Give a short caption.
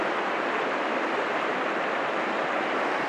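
River water rushing over rocks and rapids, a steady hiss of flowing water.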